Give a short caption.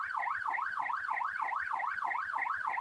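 Australian police car siren on a fast yelp.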